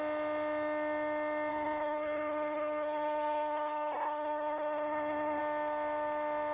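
Bixler RC plane's electric pusher motor and propeller in flight, a steady buzzing whine holding one pitch, with rushing air noise beneath; the pitch drops slightly at the very end.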